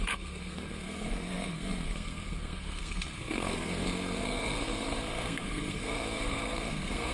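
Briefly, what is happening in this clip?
Dirt bike engine running on a rutted trail ride, revs rising and falling as the rider works the throttle between bumps and turns.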